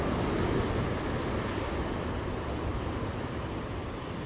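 Sea surf breaking and washing over shoreline rocks: a steady rushing hiss that eases slightly toward the end, with some wind on the microphone.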